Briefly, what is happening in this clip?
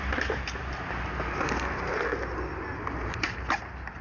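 Skateboard wheels rolling over concrete, broken by several sharp clacks of the board hitting the ground as the skater pops and lands an ollie off a ledge.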